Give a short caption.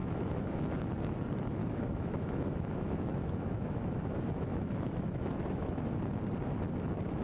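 Steady wind rush on a bike-mounted camera's microphone at cruising speed, with the Honda CB1000R's inline-four engine running under it.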